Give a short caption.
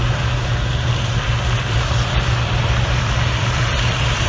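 A pickup truck driving past on a snow-covered road.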